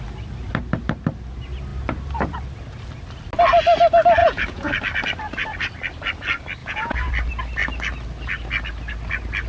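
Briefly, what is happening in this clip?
Baby waterfowl peeping again and again in short high calls.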